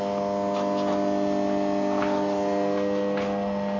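Steady, unwavering mains electrical hum from the powered-up Maho MH-C 700 milling machine's electrics, with a few faint ticks.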